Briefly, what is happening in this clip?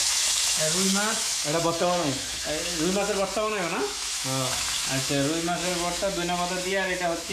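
Food sizzling as it fries in a wok on a gas stove, stirred with a metal spatula, with voices talking over it.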